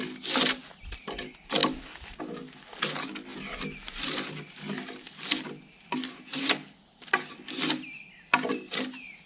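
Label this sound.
drawknife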